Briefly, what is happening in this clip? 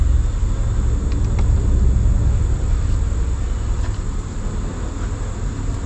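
Honey bee swarm buzzing, a dense steady hum of many bees, over a louder low rumble.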